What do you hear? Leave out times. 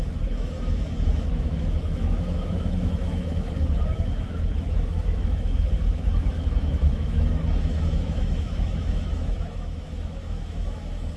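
Deep, steady rumble of a railway engine running at the station.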